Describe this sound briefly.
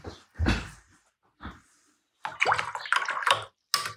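A paintbrush being swished in a water pot and worked against the palette, in short splashy bursts with a few knocks of the brush against the pot or palette.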